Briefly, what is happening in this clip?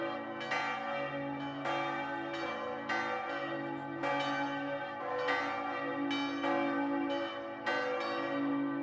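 Several church bells of a bell tower ringing together in a continuous peal.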